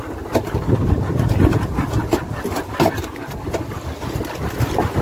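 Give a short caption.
Low rumble of a small fishing boat on open water, with many irregular knocks and clicks from a hand line and a caught fish being handled on deck.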